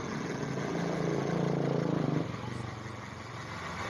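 Rear freewheel ratchet of an Element Ecosmo Z8 folding bike clicking in a fast run as the rear wheel spins freely, dropping off about two and a half seconds in. A modest ratchet, not a loud one, as is usual on an economy folding bike.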